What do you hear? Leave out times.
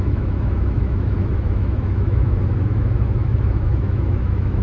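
Car being driven, a steady low rumble of road and engine noise with an occasional light bump.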